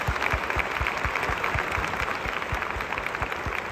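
Audience applauding steadily, a dense crackle of many hands clapping, with low thuds mixed in among the claps.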